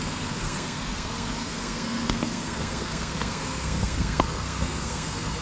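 Steady outdoor background noise with a faint low hum, broken by two faint clicks.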